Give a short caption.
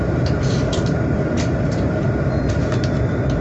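A person eating: irregular small clicks of chewing and mouth noises, in short clusters, over a steady background hum.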